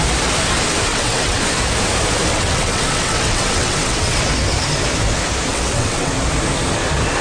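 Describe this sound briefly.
Steady rushing noise with a fluttering low rumble beneath it.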